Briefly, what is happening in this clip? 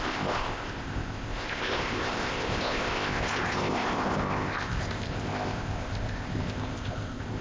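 Small waves washing on the shore with wind buffeting the microphone.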